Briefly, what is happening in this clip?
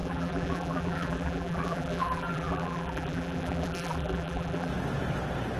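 Steady rumble of a heritage railway carriage running along the track, heard through an open window, with a few brief sharp clicks.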